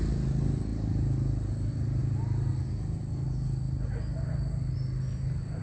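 A low, steady engine hum that slowly fades, with insects making two steady high-pitched tones over it.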